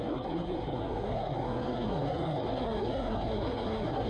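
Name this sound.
ocean waves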